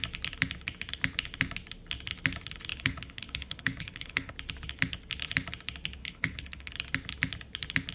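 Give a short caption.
Fast, continuous typing on a custom TKL mechanical keyboard with a polypropylene plate, lubed and filmed Cherry Hyperglide Black linear switches and GMK keycaps.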